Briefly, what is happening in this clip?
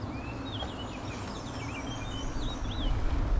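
Songbirds singing.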